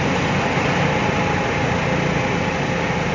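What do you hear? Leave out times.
Steady wind and road noise from a bicycle on the move, with a faint steady hum underneath.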